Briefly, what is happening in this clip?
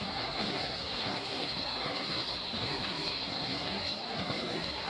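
EF66-hauled container freight train rolling past at speed, its wagons making a loud, continuous rumble and rattle.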